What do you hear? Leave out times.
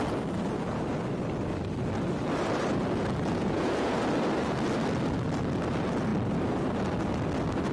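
Wind rushing over a skydiver's camera microphone during descent.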